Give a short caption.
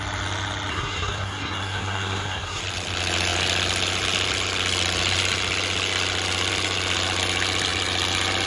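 Case IH 1056 XL tractor's straight-piped six-cylinder diesel engine running steadily under load while ploughing.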